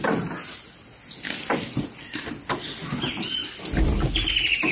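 Birds calling: short high chirps repeated at an even pace, then a long call that falls slowly in pitch, starting in the second half. Earlier there are a few light knocks.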